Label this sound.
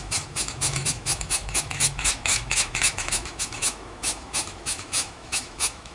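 spray paint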